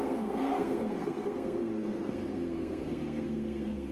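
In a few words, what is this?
car engine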